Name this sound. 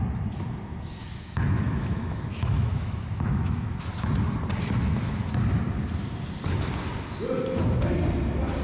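basketball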